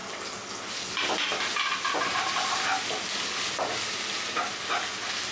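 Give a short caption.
Browning onions and freshly added ginger-garlic paste sizzling in hot oil in a nonstick kadhai.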